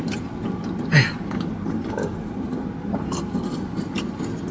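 A man drinking from a glass: faint sips, swallows and small clicks, with a short breathy vocal sound about a second in.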